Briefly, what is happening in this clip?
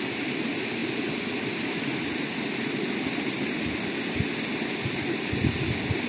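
Steady rush of flowing river water.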